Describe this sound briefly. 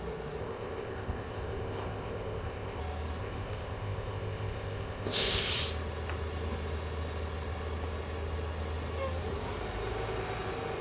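City transit bus idling with a steady low rumble, broken by loud hisses of compressed air from its air-brake system.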